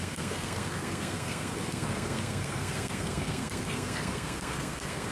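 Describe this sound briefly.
Small wood fire burning in an open hearth: a steady hiss with scattered sharp pops and crackles.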